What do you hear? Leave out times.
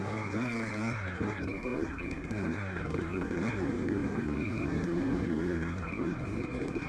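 Yamaha YZ125 two-stroke dirt bike engine revving up and down over rough ground.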